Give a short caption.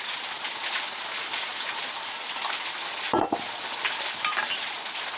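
Pieces of scrap iron and metal tools clinking and knocking together as they are handled and laid down: scattered light clinks, some briefly ringing, with a few louder knocks, over a steady faint hiss.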